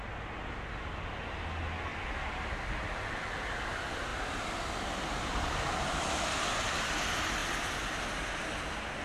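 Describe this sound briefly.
Steady road traffic on a city street.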